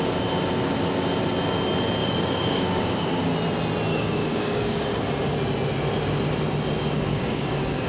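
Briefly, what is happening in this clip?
Jet airliner's engines and rushing air heard from inside the cabin over the wing during landing.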